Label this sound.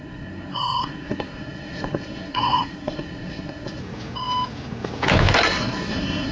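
patient monitor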